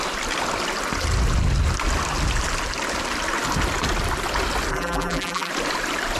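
Stream water running, a steady rushing hiss, with a brief low rumble about one and a half seconds in and a few small ticks.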